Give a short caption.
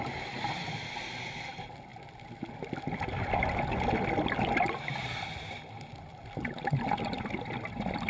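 Scuba regulator exhaust bubbles rumbling and gurgling, heard underwater through a GoPro camera housing.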